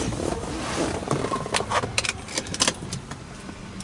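A run of sharp clicks and small knocks of handling inside a Peugeot 408's cabin as someone gets into the driver's seat, over a low steady hum.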